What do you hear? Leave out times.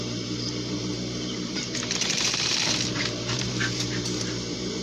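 Industrial sewing machine with its motor humming steadily.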